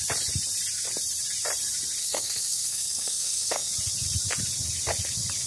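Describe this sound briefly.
Insects singing steadily outdoors: a high, continuous buzz with pulsing chirps on top that come and go, and scattered soft clicks and taps.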